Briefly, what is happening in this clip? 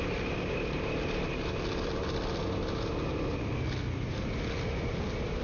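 Motorcycle engine running while riding: a steady drone with a high whine that dips in pitch a few times, over a constant rush of noise.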